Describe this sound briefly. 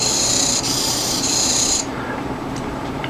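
Hobby RC servo motor whining through its gears as it turns, driven step by step by a control slider.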